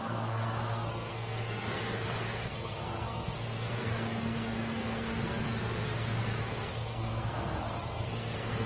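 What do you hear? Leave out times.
New York City subway train running: a steady motor hum over the rumble of steel wheels on the rails.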